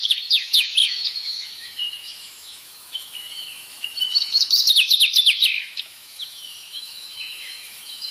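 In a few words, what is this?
bird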